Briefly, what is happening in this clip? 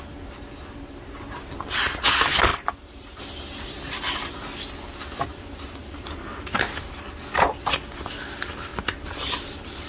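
Paper booklet pages rustling and crinkling in short scattered bursts, with a few sharp clicks.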